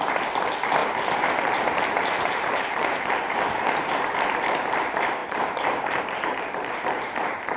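Audience applauding: a dense round of hand claps that starts suddenly and begins to die away near the end.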